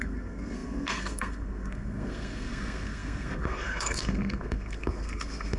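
A metal spoon clinking lightly against a soup bowl, a few scattered clicks: a pair about a second in and a cluster around four to five seconds in.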